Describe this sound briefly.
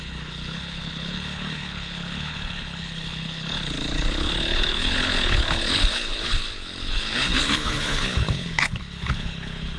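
Enduro motorcycle engine running.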